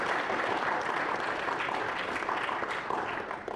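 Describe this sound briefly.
Audience applauding, loud and close, with hands clapping right by the microphone.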